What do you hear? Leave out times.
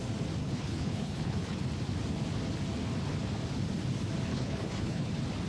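Steady, heavy rush of a large whitewater rapid, big churning waves of river water with most of the sound low and deep.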